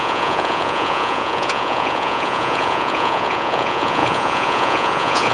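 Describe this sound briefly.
Steady tyre and wind noise of a car cruising on a freeway, heard from inside the cabin.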